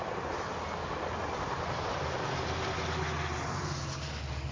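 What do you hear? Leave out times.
Amtrak Pacific Surfliner passenger train passing close by: a loud rumble of wheels on the rails with some clickety-clack.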